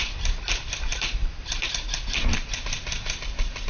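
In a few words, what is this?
airsoft gun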